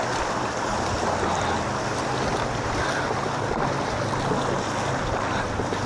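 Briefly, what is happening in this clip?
Choppy river rapids rushing and churning around a kayak's hull, with wind on the microphone and a few short splashes from kayak paddle strokes.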